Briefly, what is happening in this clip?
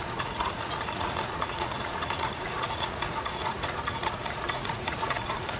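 Fan-driven wooden whirligig merry-go-round running: a steady, fast clatter of its wooden gears and moving carved figures over a steady hum.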